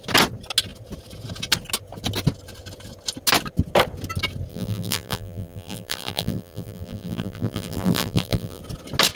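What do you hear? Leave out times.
Irregular clicks, clinks and knocks of screws, hand tools and heater parts being handled as a diesel air heater is dismantled on a workbench: the plastic cover, the finned aluminium housing and the metal burner tube set down and pulled apart. A faint steady hum sits underneath.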